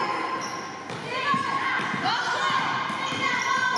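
Youth basketball game in a large gym: a basketball bouncing on the court and sneakers squeaking in short high chirps, over echoing voices of players and spectators.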